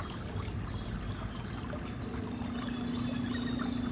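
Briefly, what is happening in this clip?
Shallow river water trickling over stones, under a steady high-pitched drone of insects.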